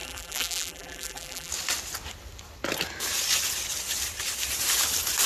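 Leaves and vines of a luffa plant rustling as they are pushed aside and handled during picking, with a few short sharp snaps or clicks.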